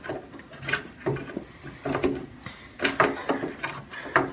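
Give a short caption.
Irregular clicks and knocks of a RAM stick being handled and tried in a motherboard memory slot, with plastic slot clips and the metal case knocking.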